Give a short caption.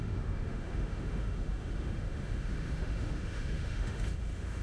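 Steady low rumble of street traffic, vehicle engines running close by.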